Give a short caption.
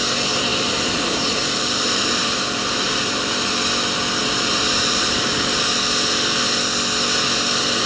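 Electric pressure washer running steadily: a motor and pump drone with the hiss of the water jet spraying onto a boat hull.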